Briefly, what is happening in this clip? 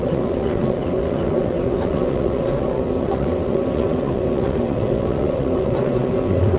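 Motorised treadmill running steadily under a walking stress-test patient, its motor and belt giving a steady hum with several fixed tones. A few brief knocks stand out.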